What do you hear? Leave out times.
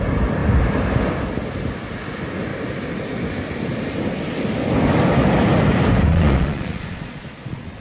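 Ocean surf breaking and washing up a sandy beach.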